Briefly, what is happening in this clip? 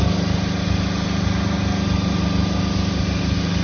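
A Trapper 501 yacht's inboard engine running steadily at one constant speed, a low hum with a steady pitch.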